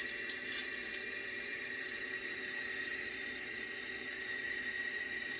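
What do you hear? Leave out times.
Crickets chirping in a steady chorus of evenly repeating pulses.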